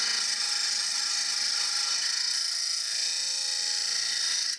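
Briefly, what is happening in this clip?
Diamond cutoff wheel on a Cuttermaster Journeyman tool grinder dry-grinding through a 3/8-inch carbide end mill turning in an air spindle: a steady, high-pitched grinding hiss.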